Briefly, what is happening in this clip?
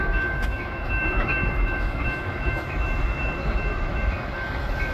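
Distant Metra commuter train approaching, a low steady rumble. Steady high-pitched tones sound over it throughout.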